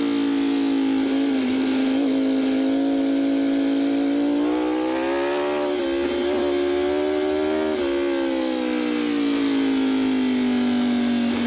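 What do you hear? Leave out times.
Sport motorcycle engine running.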